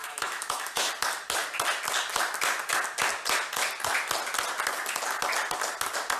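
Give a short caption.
Applause.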